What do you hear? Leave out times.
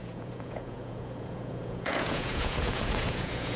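Paper sheets being handled on a desk.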